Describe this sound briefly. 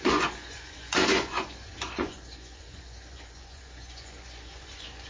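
Kitchen work sounds: dishes and utensils clattering in short bursts, with water splashing at a sink.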